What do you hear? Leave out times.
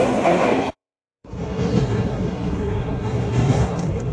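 Bombardier T1 subway train in a station, its motor whine and wheel-on-rail noise growing louder, with a high hiss at the loudest part.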